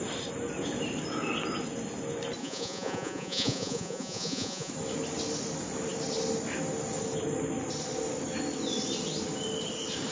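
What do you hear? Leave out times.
Steady high-pitched drone of an insect chorus, with a few faint short chirps over it.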